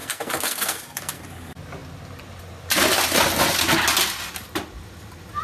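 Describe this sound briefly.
Chevrolet Silverado 2500 HD pickup's engine running low as its front tyre rolls onto a Dell desktop computer tower.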